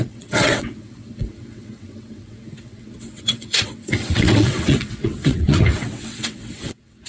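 Handling noises on a desk: a few sharp clicks and knocks and a stretch of rustling as a pixel-LED strip is slid out of its glass tube and the two are laid down on paper. A faint steady hum runs underneath and stops shortly before the end.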